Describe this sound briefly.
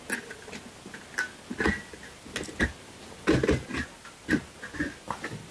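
Irregular light clicks and taps as a scroll saw blade is fitted into its clamp and a thin plywood workpiece is handled on the saw's plywood table.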